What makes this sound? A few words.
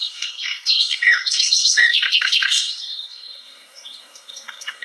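bird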